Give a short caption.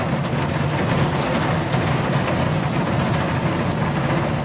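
Rain falling steadily on a car, its drops making a dense haze of fine ticks over a low steady rumble.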